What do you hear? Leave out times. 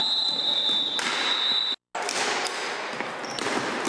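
Live game sound of indoor ball hockey on a wooden gym floor: sneakers squeaking, with high drawn-out squeals, knocks of sticks and ball, and indistinct players' voices, all echoing in the hall.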